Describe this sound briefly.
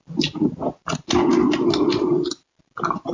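A person chewing crispy chicken nuggets close to the microphone: soft crunches and wet mouth sounds in irregular bursts, with short pauses.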